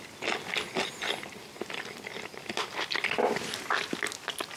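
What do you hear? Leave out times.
Crispy fried chicken being bitten and chewed close to the microphone.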